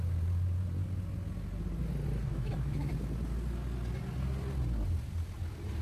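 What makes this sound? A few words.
vehicle engine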